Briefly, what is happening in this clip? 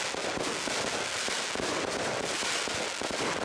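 Fireworks display.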